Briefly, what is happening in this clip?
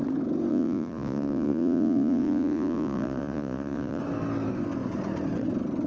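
Off-road dirt bike engine running close up under constant throttle changes on a rough trail, the revs rising and falling unevenly.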